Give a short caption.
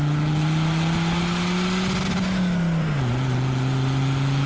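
Land Rover Defender TD5's five-cylinder turbodiesel, fitted with a large VNT race turbo and an exhaust exiting through the bonnet, accelerating hard through the gears.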